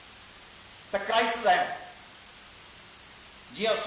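A man speaking into microphones in two short phrases, one about a second in and another starting near the end, with a steady hiss in the pauses between.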